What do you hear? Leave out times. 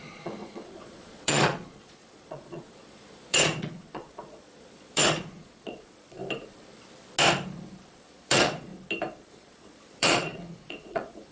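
A hammer driving steel taper pins home through a steel drift, locking a shrink-fitted alloy steel hub into the original hub.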